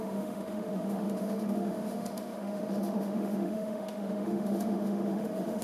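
Metal lathe running, a twist drill in the tailstock chuck boring into a spinning aluminium knob: a steady motor hum with light, scattered ticking from the cut. The hole is being drilled at 6.5 mm to take a shaft.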